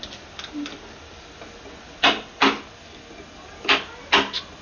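Wood-carving chisel being struck into the underside of a carved wooden elephant statue: sharp wooden knocks, mostly in pairs, a pair about every second and a half.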